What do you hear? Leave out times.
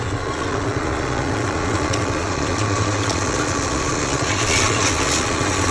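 A steady mechanical hum: a low drone with several held tones, unchanging throughout.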